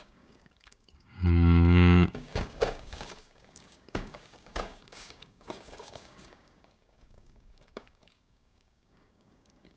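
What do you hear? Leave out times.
A person chewing crunchy breakfast cereal, with scattered crunches and clicks.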